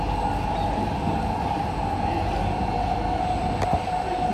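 Kawasaki-built Singapore MRT C151A train running, heard from inside the carriage: a steady low rumble from the wheels and track with a constant hum that sinks slightly in pitch, and a faint click near the end.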